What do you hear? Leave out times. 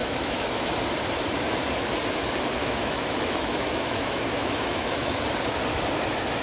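Fast-flowing mountain creek rushing over rocks: a steady, even roar of water that does not let up.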